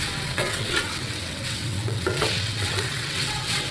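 Wooden spatula stirring roasted sweet corn kernels in a non-stick frying pan, the kernels frying and sizzling softly in the oil, with scattered short scrapes and taps of the spatula against the pan.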